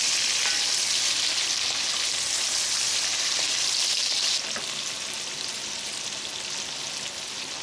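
Diced vegetables and sliced sausage sizzling in butter and olive oil in a cast iron pot as a wooden spatula stirs them: a steady frying hiss that turns quieter about halfway through.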